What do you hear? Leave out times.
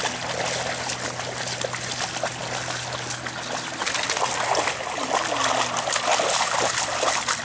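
English springer spaniels splashing and wading through lake shallows, with dog sounds among the splashing; the splashing is louder in two stretches.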